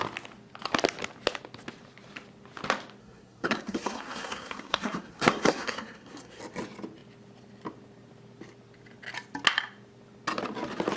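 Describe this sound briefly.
Paper instruction leaflet rustling and crinkling in irregular bursts as it is handled.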